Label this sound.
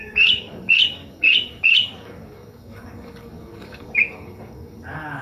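starling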